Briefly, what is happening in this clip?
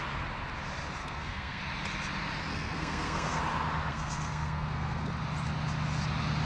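Road traffic going by.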